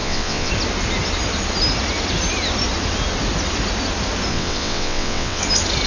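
Steady background hiss from an outdoor trail camera, with faint scattered bird chirps and calls over it, and a short rattling trill near the end.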